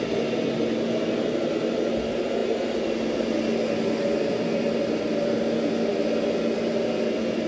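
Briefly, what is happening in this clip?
Kirby upright vacuum with its carpet shampoo head attached, motor running steadily as it is pushed over the carpet to pull up more dirty sludge: a constant motor hum with a rushing airflow.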